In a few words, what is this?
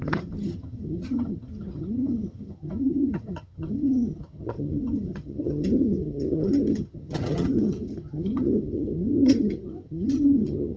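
pigeon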